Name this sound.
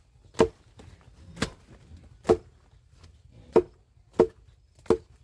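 chopping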